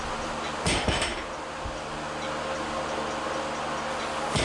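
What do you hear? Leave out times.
Olympic barbell loaded with bumper plates to 140 kg being set down on the floor between reps.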